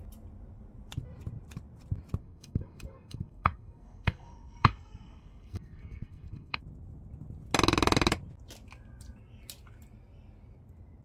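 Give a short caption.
Cooking handling sounds at a frying pan: scattered clicks and knocks.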